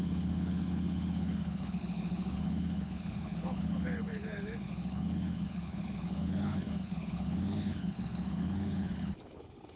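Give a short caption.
Big supercharged V8 of a classic muscle car, its blower standing up through the hood, running loud and steady as the car pulls slowly away.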